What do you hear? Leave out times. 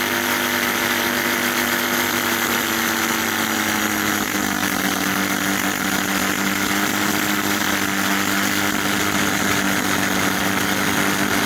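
Over-volted blender universal motor running free at high speed, a steady whine over a hiss, its brushes sparking at the commutator.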